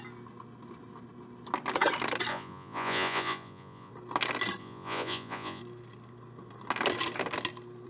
Refrigarator ice machine on metal cup
cold, refrigarator, freezer, kitchen, frozen, fridge, door, refrigerator, water, ice, metal, cup, crack